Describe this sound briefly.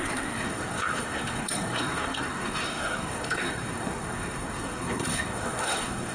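Small metal parts of a 1922 Dazey butter churn's gear mechanism clicking and clinking irregularly as the gear wheel and pins are fitted into the frame by hand.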